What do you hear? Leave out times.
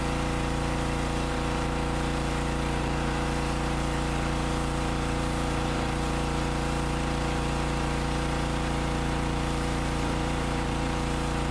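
Harbor Freight gas pressure washer's 160 cc engine running steadily.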